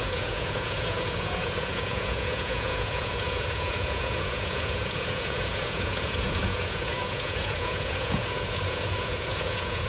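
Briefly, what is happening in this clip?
Broccoli and beef sizzling in a frying pan on a gas hob, a steady hiss under a glass lid.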